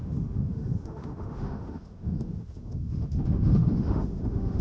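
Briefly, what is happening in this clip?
Strong wind buffeting the microphone: a low rumble that swells and eases in irregular gusts.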